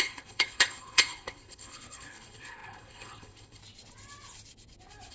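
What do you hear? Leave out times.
Hand scrubbing of a Yamaha RX-King's engine cover.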